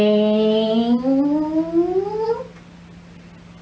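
A woman's voice intoning a long, drawn-out "hang", the breathing cue of a qigong exercise, its pitch rising steadily for about two and a half seconds before it stops.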